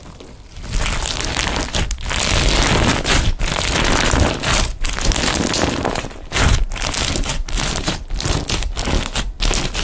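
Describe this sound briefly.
Clear slime loaded with plastic beads and star confetti being squeezed, stretched and pressed by hand, giving a dense crackle of many small clicks and sticky squelches.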